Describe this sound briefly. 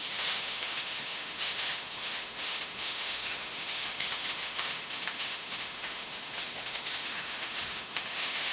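Garlic fried rice sizzling in a nonstick wok, with a spatula scraping and knocking against the pan as the rice is stirred and pressed.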